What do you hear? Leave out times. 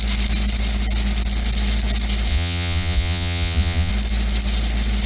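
TIG (gas tungsten arc) welding arc on a steel pipe butt joint, a steady even hiss with a constant low electrical hum underneath, as the root pass is laid with hand-fed filler rod.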